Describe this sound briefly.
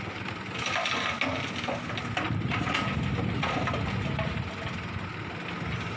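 Hitachi hydraulic excavator's diesel engine running steadily while it loads a dump truck.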